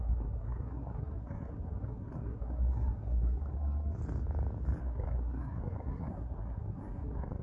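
Domestic cat purring steadily, close up.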